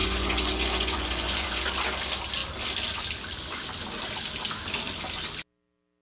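Water running from a tap into a plastic basin and splashing over rusty metal fan parts being rinsed. It cuts off suddenly about five and a half seconds in.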